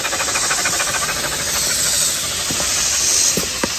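A dog panting, quick and faint, with a couple of small clicks near the end.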